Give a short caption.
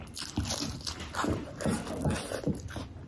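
Close-miked chewing of a mouthful of rice and egg curry eaten by hand, with many short, sharp mouth clicks and crunches.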